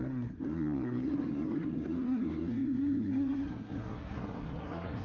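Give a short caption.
Dirt bike engine under throttle.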